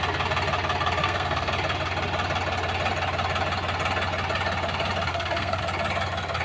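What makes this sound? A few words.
tractor engine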